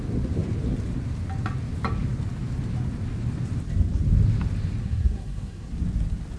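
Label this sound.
thunderstorm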